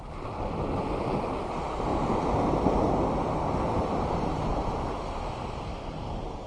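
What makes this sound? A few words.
ocean surf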